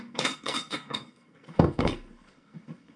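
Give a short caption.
Glass jar and brush clinking and knocking as they are handled and the jar is closed.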